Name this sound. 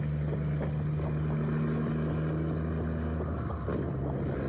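truck engine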